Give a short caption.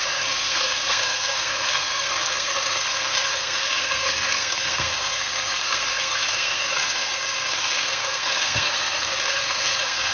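Raw chicken pieces frying in hot oil, a steady sizzle, while being stirred with a silicone spatula, with a couple of soft knocks along the way.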